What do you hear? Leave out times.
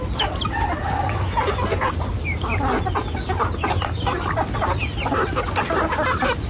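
A flock of chickens clucking and calling in many short, overlapping notes.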